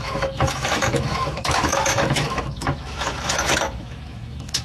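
Floor jack being pumped under the truck cab to lift the body off its loosened mounts: a run of metallic clicks and clanks, busiest from about one and a half seconds in until nearly four seconds.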